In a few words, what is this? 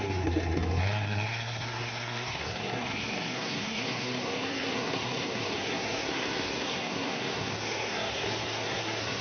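car engine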